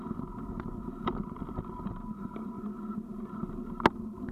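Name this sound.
tyres on gravel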